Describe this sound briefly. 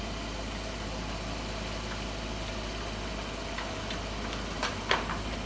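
Bobcat E19 mini excavator's diesel engine running steadily as it digs and loads soil and rubble. Several sharp knocks of the bucket and stones come through it.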